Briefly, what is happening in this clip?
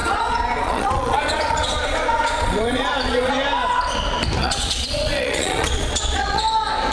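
Basketball dribbled and bouncing on a hardwood gym floor during live play, with voices calling out over it, echoing in a large gym.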